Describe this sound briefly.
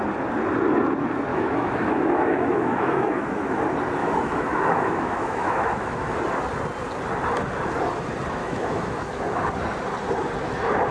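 Jet noise from an F-22 Raptor's twin Pratt & Whitney F119 afterburning turbofans as the fighter flies past in a banking display pass.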